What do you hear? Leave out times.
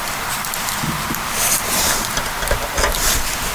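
Rain pattering on the chicken coop's roof, with scattered light ticks.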